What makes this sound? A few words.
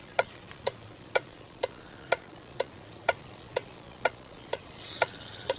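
relay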